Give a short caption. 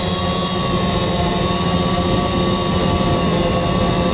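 DJI Phantom quadcopter's electric motors and propellers whining steadily in flight, picked up by the GoPro mounted on the drone itself.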